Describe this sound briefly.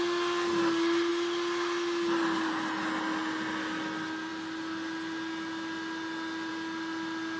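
Hoover Turbomaster U4362 upright vacuum cleaner running with a steady motor hum.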